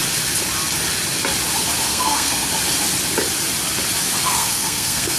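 Stir-fry sizzling in a frying pan as a wooden spatula stirs through sea snails and vegetables, with occasional light scrapes of the spatula against the pan.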